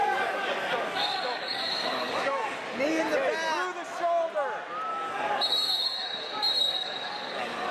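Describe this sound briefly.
Busy wrestling-tournament hall: overlapping shouts and voices, with many short squeaks of rubber-soled wrestling shoes on the mats.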